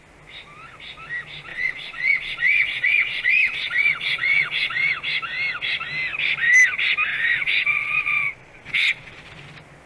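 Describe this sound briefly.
Black stork singing.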